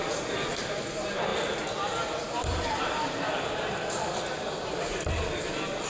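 Steel-tip darts striking a sisal bristle dartboard: two single sharp thuds, about two and a half seconds apart, over the low murmur of voices in a hall.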